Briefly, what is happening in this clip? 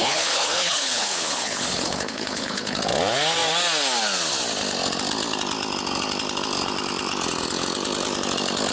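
ZimAni two-stroke gasoline chainsaw at work, revved up and down again and again in short bursts.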